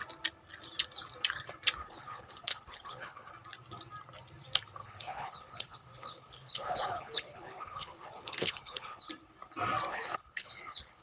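Small birds chirping over and over, with the wet clicks and smacks of a mouth eating lemon slices close to the microphone; the loudest of them is a short smacking burst about nine and a half seconds in.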